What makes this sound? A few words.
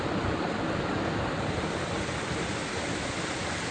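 stream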